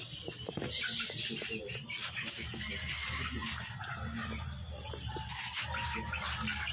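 Crickets chirring steadily in a high, continuous drone, with a few faint clicks.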